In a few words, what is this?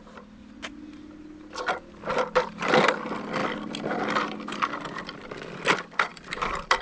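trike wheels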